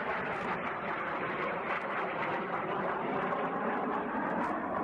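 Airplane in flight: a steady rushing engine drone.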